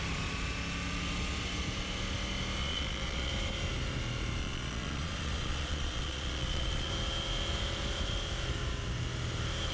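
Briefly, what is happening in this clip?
Motorcycle engine running under way with wind rushing past the camera, the engine pitch rising and falling several times with the throttle through the bends.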